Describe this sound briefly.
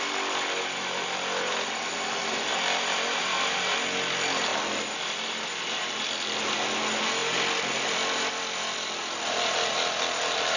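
Reciprocating saw cutting through a flat steel bar clamped in a vise.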